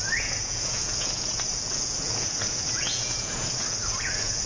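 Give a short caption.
Steady high-pitched drone of insects, with scattered short bird calls over it.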